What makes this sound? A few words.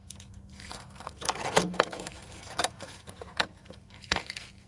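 cordless driver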